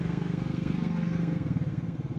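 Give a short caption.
Motorcycles passing close by on the road, their engines swelling and fading.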